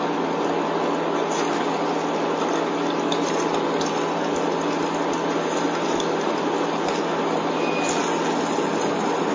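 Semolina-and-custard dough balls (suji kakara) deep-frying in hot oil on medium heat: a steady sizzle with a few small pops scattered through it.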